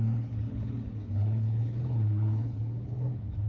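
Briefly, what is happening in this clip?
Off-road race buggies' engines revving as they drive past one after another, the pitch rising and falling with the throttle.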